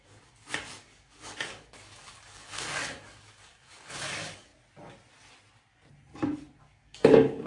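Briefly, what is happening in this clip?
Kitchen knife cutting and scraping through an apple on a wooden cutting board, in irregular strokes with pauses between.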